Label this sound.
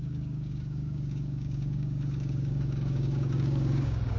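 UTV engine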